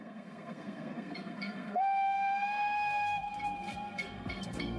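Narrow-gauge steam locomotive working a train, its exhaust rumbling. About two seconds in, the steam whistle sounds one long blast with a slight rise in pitch at the onset, then fades away.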